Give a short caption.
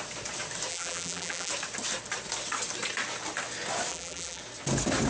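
A dog panting and moving about.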